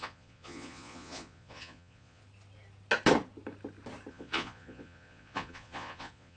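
Clicks and knocks of small objects being picked up and set down on a wooden workbench, with the loudest knock about three seconds in, while the spirit burner of a model steam engine is being filled with methylated spirit.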